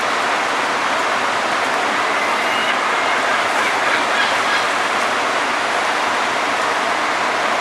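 Steady rush of flowing creek water, with a few faint, short bird calls about three to five seconds in.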